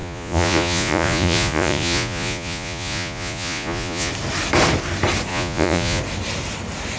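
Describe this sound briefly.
A whiteboard being wiped clean by hand, with faint, irregular rubbing strokes.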